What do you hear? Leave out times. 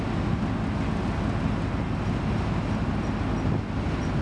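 Car ferry's engines droning steadily under a loud, even rushing noise on the open deck.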